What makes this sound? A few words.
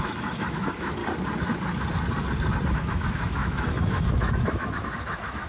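outboard motor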